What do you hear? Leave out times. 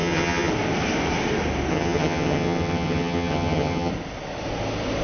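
Continuous road and traffic noise heard from a bicycle on a city street.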